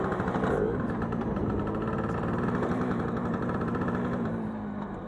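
A Bajaj Super scooter's two-stroke engine running while riding. It rises in pitch, drops sharply about half a second in, holds steady, then eases off near the end.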